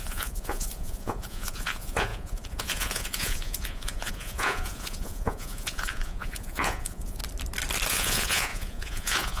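A deck of oracle cards being shuffled by hand: a run of quick snaps and riffling flicks as the cards slide over each other, with a longer, denser burst of shuffling near the end.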